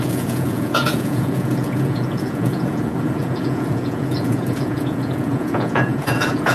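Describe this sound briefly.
Metal spatula clinking and scraping against an iron wok over a steady low hum.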